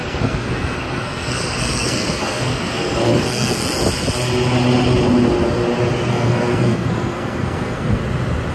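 Hitachi ZX300 excavator's Isuzu diesel engine running steadily with its hydraulics working the boom and dipper arm, a hydraulic whine standing out in the middle stretch.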